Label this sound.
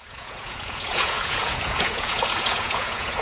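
ocean waves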